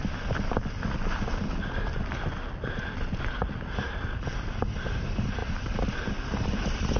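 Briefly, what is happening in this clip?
Wind buffeting a camera microphone on a fast mountain-bike ride over dirt singletrack, with the bike rattling and clicking over the rough ground.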